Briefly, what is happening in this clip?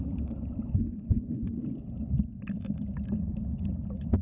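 Muffled low rumble and sloshing of water heard through an underwater camera's housing, with scattered sharp clicks and knocks.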